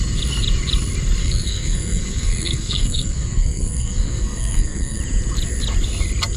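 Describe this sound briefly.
Wind buffeting the microphone outdoors as a steady low rumble, with small birds chirping in short repeated bursts over it.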